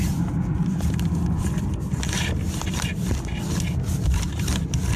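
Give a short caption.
Close handling noise: sail cloth and a hand rubbing and scraping against the phone, with many irregular clicks and knocks.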